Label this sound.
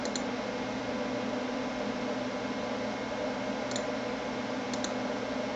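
computer mouse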